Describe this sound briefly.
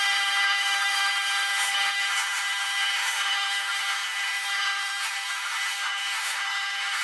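Sandblast cabinet gun blasting the paint off a painted metal toy tractor part.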